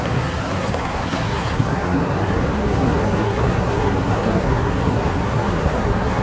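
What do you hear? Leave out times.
Wind and breaking waves in heavy seas, with a steady low engine rumble underneath.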